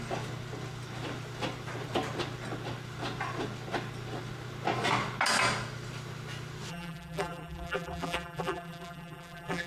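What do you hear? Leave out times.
Metal clicks and clanks as a wrench loosens the bolts of a 14-inch bandsaw's metal wheel guard and the guard is lifted off. Scattered light ticks.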